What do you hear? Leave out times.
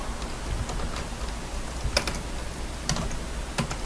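Typing on a computer keyboard: irregular, fairly quiet key clicks, some in quick runs and some spaced out.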